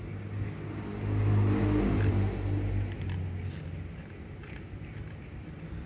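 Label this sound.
phone clamp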